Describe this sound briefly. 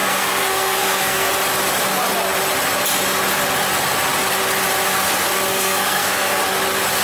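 Caramel popcorn coating kettle running: a steady mechanical hum with a constant low tone.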